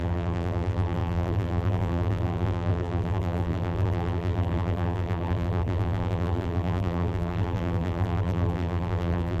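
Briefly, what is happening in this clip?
Tractor and New Holland Hayliner 317 small-square baler running steadily, picking up a hay windrow, as a loud continuous machinery clatter with a deep engine drone.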